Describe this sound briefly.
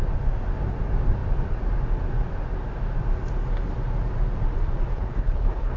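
Car cabin noise while driving on a wet road: a steady low rumble of tyres on wet pavement and the engine.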